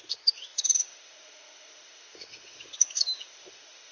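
European goldfinch calling and twittering in short bursts of quick, high chirps, once near the start and again about two and a half seconds in.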